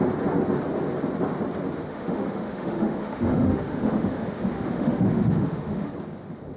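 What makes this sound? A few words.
thunder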